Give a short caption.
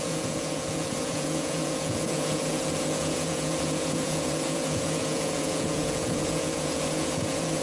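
Angle grinder running steadily in a wooden shredding box with a constant motor whine. The pitch sags briefly a few times as foam Nerf balls hit the spinning blade and are ground into crumbs.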